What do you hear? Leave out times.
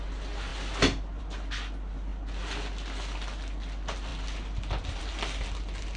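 Rustling and crinkling of packaging as plastic-wrapped model parts and cardboard boxes are handled.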